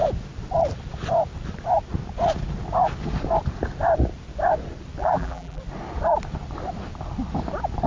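Jagdterrier barking steadily into a burrow, about two barks a second, with a short pause late on before a quick run of barks: the terrier baying at a fox underground.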